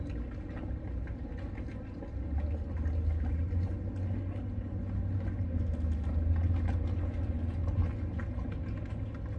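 Harbour ambience: a steady low rumble that grows louder in the middle, over a faint even hiss with scattered light clicks.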